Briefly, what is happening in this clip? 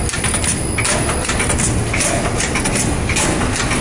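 Automatic shoelace tipping machine running.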